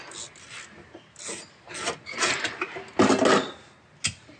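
Hands working in a car's footwell under the dashboard: a string of short scrapes and rubs of parts and wiring, loudest just past three seconds in, then a single sharp click.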